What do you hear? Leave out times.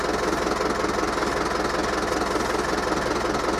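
Forklift engine running steadily, supplying hydraulic power to a folding log splitter mounted on its forks.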